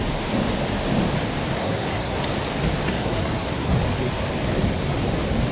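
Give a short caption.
Steady rain-like rushing of water, even and unbroken, with faint voices under it.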